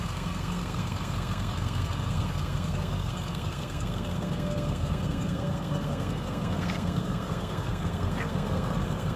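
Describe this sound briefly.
Ford 7.3-litre Power Stroke turbo-diesel V8 idling steadily.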